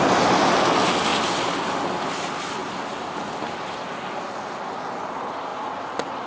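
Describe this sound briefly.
A pickup truck driving past on wet asphalt.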